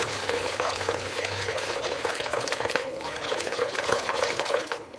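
Cauliflower chunks being shredded in a hand-operated plastic vegetable shredder: a steady crunchy rasping dotted with many small irregular clicks, easing briefly near the end.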